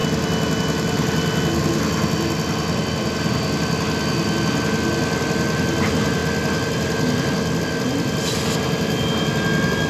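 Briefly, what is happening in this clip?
MAN Lion's City G CNG articulated bus with its MAN E 2866 gas engine and Voith automatic gearbox running: a steady engine drone under a high whine that climbs slowly.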